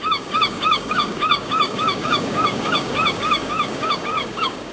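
A bird calling over and over, short arched honk-like calls about three and a half times a second over a steady rushing background; the calls stop about four and a half seconds in.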